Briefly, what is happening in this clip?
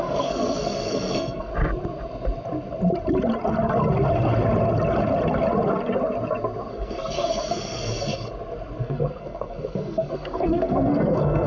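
Scuba breathing heard underwater.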